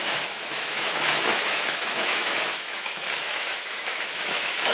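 Plastic mailing bag crinkling and rustling as it is handled and pulled at by hand to open it.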